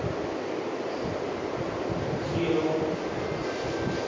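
Steady rumbling background noise, with faint indistinct voices.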